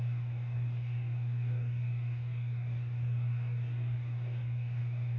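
A steady low hum under a constant hiss, unchanging throughout.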